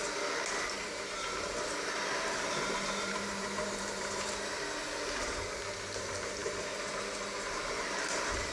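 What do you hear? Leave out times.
Electric hand mixer running steadily, its beaters churning a thick mixture in a stainless steel bowl, with a few sharp clinks as the beaters strike the bowl's side.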